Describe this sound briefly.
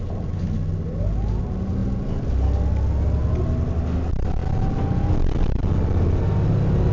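Interior of an Orion VII city bus under way: a steady low drivetrain rumble.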